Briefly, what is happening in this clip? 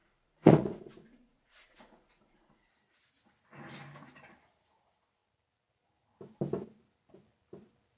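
Knocks and taps of a stretched canvas being set down and handled on a plastic-covered table.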